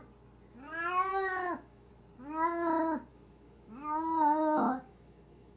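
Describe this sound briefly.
A cat meowing over and over.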